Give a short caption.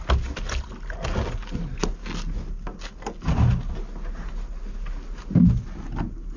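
Scattered knocks and clatter of plastic containers being handled (a jerrycan, jars and a cup).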